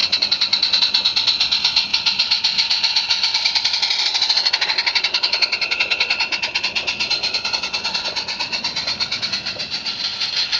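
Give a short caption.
Roundhouse Jack 0-4-0 live-steam garden railway locomotive running under steam, its exhaust beating in a rapid, even chuff.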